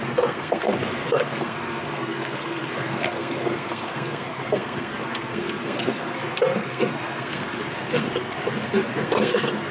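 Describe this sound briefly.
Wooden spatula knocking and scraping against a steel bowl and the metal pot of an electric cooker as chopped green chillies are tipped in and stirred through seeds in oil.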